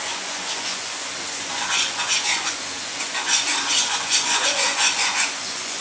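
Metal utensil stirring sauce in a nonstick frying pan as flour water thickens it. From about one and a half seconds in until near the end, quick strokes scrape and clink against the pan over a steady hiss.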